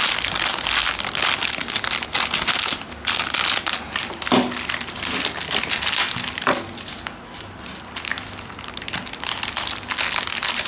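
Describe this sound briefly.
Clear plastic bags crinkling and rustling as they are handled, with a few sharp knocks scattered through.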